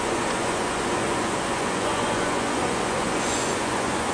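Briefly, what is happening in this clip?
Steady industrial machinery noise from a running laser tube-cutting machine and its equipment.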